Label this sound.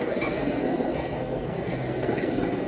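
train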